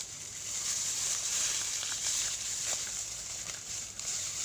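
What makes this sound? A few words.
plastic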